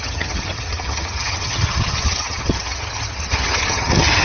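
Sliced okra sizzling in hot lard in a pot, just tipped in to fry: a steady frying hiss that grows louder near the end.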